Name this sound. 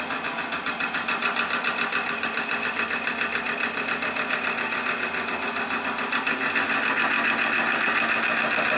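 wood lathe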